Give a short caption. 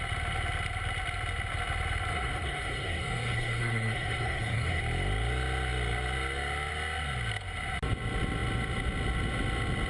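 Motorcycle engine running, close to the camera mounted on the bike.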